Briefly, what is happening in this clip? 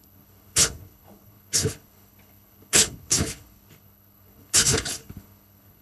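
Half a dozen sharp, separate clicks over a steady low electrical hum from the bench test setup.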